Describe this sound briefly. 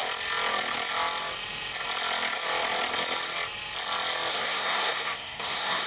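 A lathe turns a square resin pen blank with a circuit board cast inside while a turning tool cuts down its corners. The result is a loud, continuous, rough cutting noise as the tool strikes each corner and the brittle resin chips.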